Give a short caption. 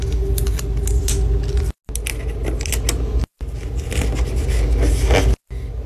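Close-up paper-crafting sounds: a run of sharp snips and clicks of scissors cutting paper.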